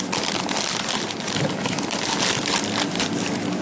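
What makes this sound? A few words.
plastic bag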